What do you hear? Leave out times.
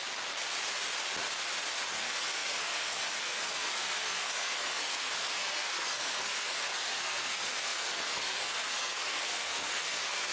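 6-inch spark gap Tesla coil, fed by two 12,000-volt 60-milliamp transformers, running continuously. Its spark gap and the streamers arcing from the breakout point make a loud, steady sizzling noise.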